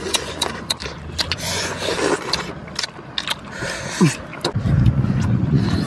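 Cooked snail shells clicking against one another and rustling on a paper plate as fingers pick through them, many sharp little clicks. About four and a half seconds in this gives way to a steady low rumble.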